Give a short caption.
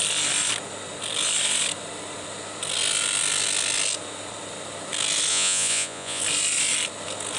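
An electric motor runs steadily with an abrasive wheel on its shaft, and the edge of a small leather sandal is pressed against the wheel again and again.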